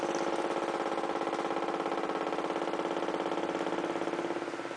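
Green desktop stapler rattling against its wooden shelf in a rapid, even buzzing clatter, shaken into resonance by the vibration of a running fan. It holds steady, then dies away near the end.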